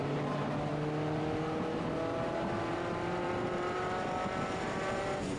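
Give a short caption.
Mazda MX-5 NC's 2.5-litre engine heard from inside the cabin, pulling hard at full throttle on track.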